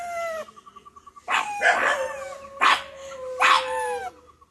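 Pug barking four times, each bark drawn out into a howling tail, with a long held howling note running under the last three barks.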